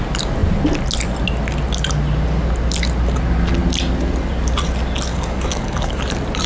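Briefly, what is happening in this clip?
Close-up chewing of soft, sticky toasted mochi, with many small wet mouth clicks and smacks. A steady low hum runs underneath.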